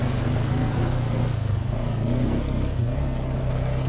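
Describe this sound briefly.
ATV engine running close to the microphone, a steady hum whose pitch rises and falls a little now and then with the throttle.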